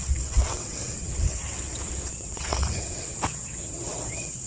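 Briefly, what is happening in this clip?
Steady high-pitched insect drone.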